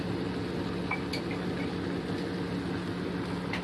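A few light metal clinks of a utensil against a cooking pot, about a second in and again near the end, over a steady low hum.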